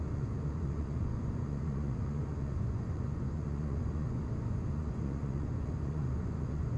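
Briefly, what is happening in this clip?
Steady cabin drone of an Airbus A220 in flight, heard from a seat over the wing: the rush of its Pratt & Whitney PW1500G geared turbofans and the air streaming past, with a faint steady hum underneath.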